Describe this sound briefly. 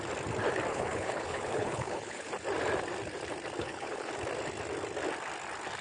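Road bike being ridden on a rain-wet road.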